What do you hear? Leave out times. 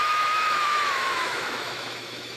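Surface-mix glassworking hand torch burning with a steady hiss.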